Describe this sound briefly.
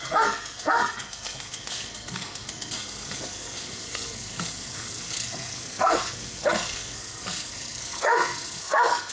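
Doberman barking over and over in runs of quick barks.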